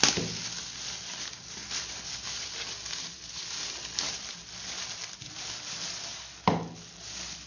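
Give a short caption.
Plastic packaging (bubble wrap and a thin plastic bag) crinkling and rustling as it is handled and pulled off a plastic tumbler, with a few sharp cracks along the way.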